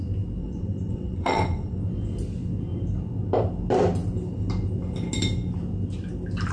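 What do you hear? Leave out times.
Steel spoon pressing and scraping wet ground coconut in a wire-mesh strainer over a glass bowl, knocking against the strainer and bowl in a few sharp clinks.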